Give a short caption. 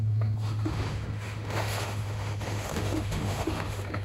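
Close-miked chewing and biting of hard-boiled egg and garlic shrimp.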